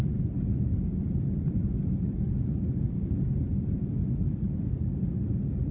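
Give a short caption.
Steady low rumble of cabin noise inside an Airbus A320neo rolling on the ground, the engines running and the airframe moving along the pavement.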